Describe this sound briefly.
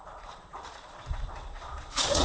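Kendoka in a large hall shouting long kiai, several voices overlapping and falling in pitch, mixed with sharp cracks of bamboo shinai strikes and low thuds of stamping feet on the wooden floor, all echoing.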